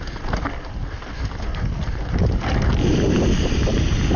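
Wind buffeting the camera microphone over the rumble and crunch of mountain bike tyres rolling on gravel, growing louder about two and a half seconds in.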